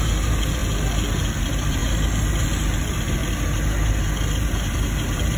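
Modified off-road 4x4's engine idling steadily.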